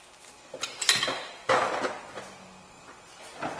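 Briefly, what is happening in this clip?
Small metal drum-brake hardware (springs, pins and clips from a new hardware kit) clinking and rattling as it is tipped into a box and handled, in repeated bursts of clatter.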